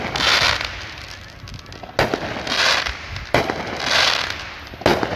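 Aerial fireworks bursting: four sharp bangs about one and a half seconds apart, each followed by a crackle of sparkling stars lasting under a second.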